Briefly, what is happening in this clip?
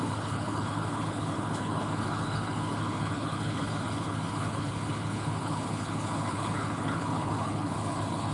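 John Deere 8R tractor's diesel engine running steadily under load as it pulls a 16-row planter, a constant low hum with no change in pitch.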